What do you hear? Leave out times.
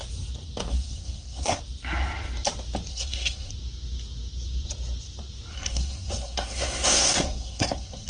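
Fiskars paper trimmer cutting watercolor paper.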